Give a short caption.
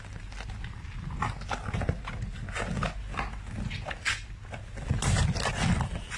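Hands squeezing and kneading a giant clear plastic ball packed with water beads (Orbeez): faint, irregular crinkling and crackling of the plastic skin, with a few louder crackles.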